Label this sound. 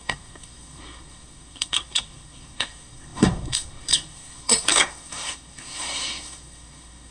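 hex wrench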